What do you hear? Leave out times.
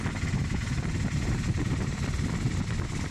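Auto-rickshaw engine running steadily with a rapid pulsing as the three-wheeler drives along the road, heard loud from inside its open cabin along with road noise.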